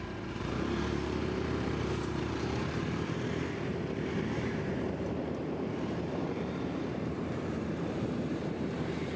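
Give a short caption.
Motor scooter running while being ridden, its engine and road noise heard from the seat.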